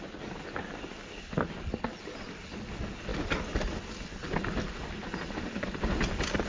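Mountain bike descending a rocky downhill trail: tyres clattering over rocks, the chain and frame rattling, with many sharp knocks from hard hits.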